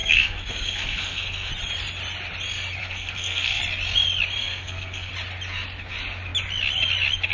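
A chorus of seabirds calling: many short, high, arching calls overlapping, with a quick run of ticking calls in the first half-second and a steady low rumble beneath.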